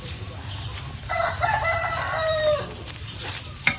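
A rooster crowing once, a single call of about a second and a half starting about a second in, over a steady low rumble. A sharp click sounds near the end.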